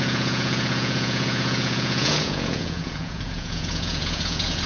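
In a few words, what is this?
truck exhaust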